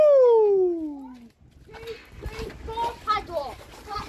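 A man's loud, drawn-out "ohhh" that jumps up and then slides steadily down in pitch over about a second and a half, a groan of disappointment. Quieter, indistinct voices, children's among them, follow.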